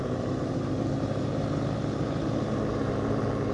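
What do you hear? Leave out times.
Rotax 582 two-stroke twin engine and two-blade Warp Drive propeller of a Spectrum Beaver RX 550 ultralight, running steadily in flight.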